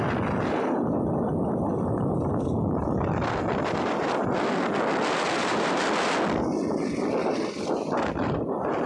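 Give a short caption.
Loud, steady wind buffeting on a phone microphone carried on a moving motorcycle, drowning out everything else.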